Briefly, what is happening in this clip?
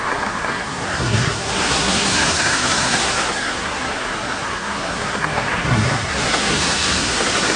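Sea waves breaking on a shore.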